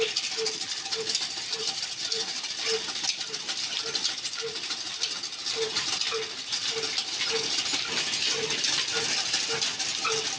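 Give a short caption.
Old black stationary diesel engine with a large flywheel running steadily under load, driving flat belts and pulleys on a line shaft for a wood-cutting machine.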